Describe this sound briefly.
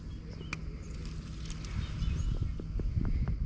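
Fishing reel being cranked during a lure retrieve, with scattered clicks and knocks from handling the rod and reel over a low rumble.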